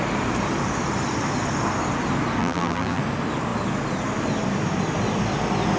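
Steady outdoor hiss. Through it, a bird gives a run of short, falling chirps, about three a second, from about one and a half seconds in until about four and a half seconds in.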